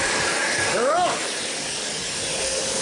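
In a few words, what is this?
vacuum cleaner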